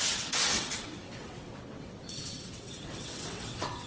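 Wire metal shopping cart being pulled out of a nested row of carts, its frame clattering loudly twice in the first second, followed by a softer steady rattle as it is pushed along.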